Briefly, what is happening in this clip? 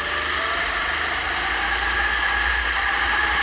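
Racing kart's engine heard from on board, revving up in long rising sweeps and dropping away again several times as the kart accelerates and slows for corners, over a steady low rumble.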